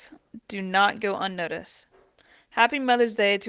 Speech > Solo speech
Formal Mother's Day Tribute – Elegant and Poetic
A formal and poetic Mother's Day voice-over, ideal for elegant tributes, professional projects, or heartfelt presentations. Script: "On this day, we honor the grace, strength, and endless love of mothers everywhere. Your sacrifices do not go unnoticed. Happy Mother’s Day to all the extraordinary women who make the world a better place."
CelebrateMoms, ElegantMessage, MothersDay, Poetic, TributeToMoms, VoiceOver